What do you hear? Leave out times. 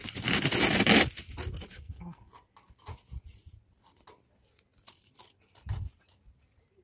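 Orange corrugated plastic electrical conduit being dragged and pulled by hand through a rebar cage, its ridges rasping against the steel and the hands.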